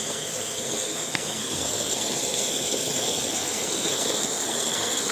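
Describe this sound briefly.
Steady rush of water pouring from a submersible pump's discharge pipe. Frogs call throughout in a fast, pulsing chorus.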